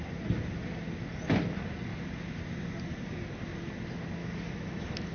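Heavy-equipment diesel engine running steadily, with a knock about half a second in and a louder sharp bang a second later.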